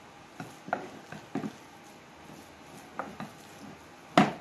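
Wooden spoon working mashed potatoes in a glass bowl: soft squishy scrapes with a series of short knocks against the glass, the loudest a little over four seconds in.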